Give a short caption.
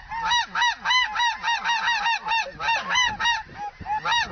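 Snow geese honking constantly, a dense chorus of many short, high calls overlapping.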